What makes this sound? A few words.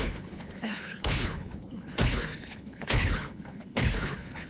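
thuds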